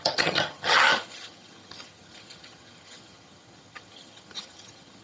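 Handling noise: a burst of loud rubbing and scraping in the first second or so as a dumbbell is moved on a board, then a few faint clicks and taps.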